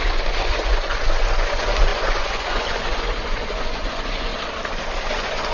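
Water rushing steadily from an ice-encased sump-pump discharge pipe, with wind rumbling on the microphone.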